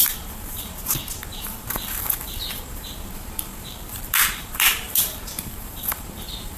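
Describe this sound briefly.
Paper and a craft sheet being handled on a cloth-covered table.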